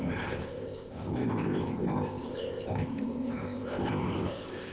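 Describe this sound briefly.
Many crated sows grunting throughout.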